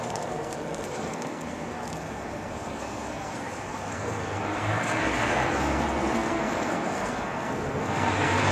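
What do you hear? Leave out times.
Road traffic noise.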